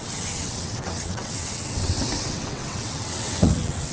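Chalk scratching across a blackboard in a run of writing strokes, with a short low knock near the end.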